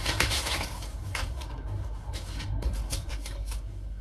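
Paper birthday banner being handled, with scattered rustles and light clicks, loudest at the very start, over a low steady background hum.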